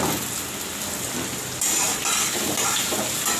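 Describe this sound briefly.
Onions sizzling in hot mustard oil in a kadhai while being stirred, with irregular knocks and scrapes of the stirring utensil against the pan. The onions are at the light-browning stage of frying.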